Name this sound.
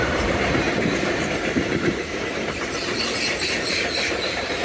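freight train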